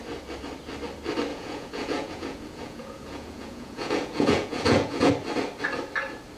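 A magnetoelectric guitar pickup, amplified through a guitar amplifier, sensing a permanent magnet moved toward and away from it with the strings not played: an irregular scratchy rubbing noise, louder about four to five seconds in.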